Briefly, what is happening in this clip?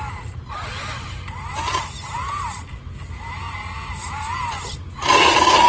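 Motors of a 1:14 scale RC Caterpillar 988 wheel loader model whining, the pitch rising and falling in short spells with brief pauses between them.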